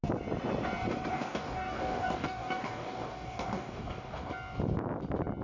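Two-car train passing close through a level crossing, its wheels clattering over the rail joints, with a heavy cluster of knocks near the end as the last wheels cross. A level-crossing warning bell rings steadily throughout.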